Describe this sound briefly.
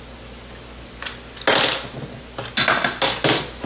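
Hard plastic clicking and clattering as card holders and acrylic display stands are picked up, set down and handled on a desk, in three bursts of quick taps separated by pauses.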